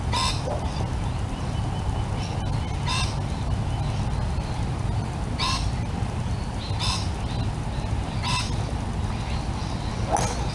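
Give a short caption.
Golf club striking a ball off the tee.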